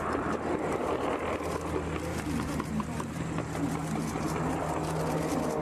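Z-20 helicopter in flight: a steady low engine and rotor hum.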